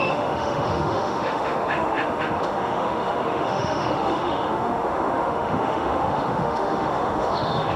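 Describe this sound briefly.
Short high bird chirps and quick runs of calls come and go over a steady rumbling background noise.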